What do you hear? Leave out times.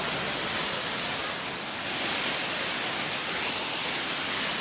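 Large river waterfall on the Narmada, a loud steady rush of falling, churning water.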